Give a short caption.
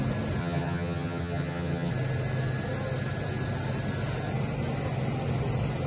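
Steady low hum of running workshop machinery.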